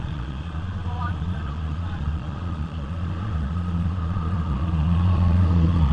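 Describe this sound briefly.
A drag car doing a burnout.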